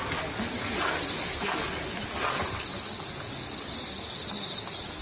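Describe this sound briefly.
Steady high-pitched chorus of insects.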